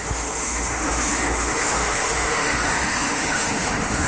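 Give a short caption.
Annapurna tokri-model dal and chana thresher running steadily as it threshes chickpeas: a loud, constant machine hum under a dense hiss of grain and chaff going through.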